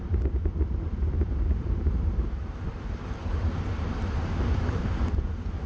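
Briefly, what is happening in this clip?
Wind rushing over a bike-mounted camera's microphone at about 42 km/h: a heavy, steady low rumble with a hiss on top.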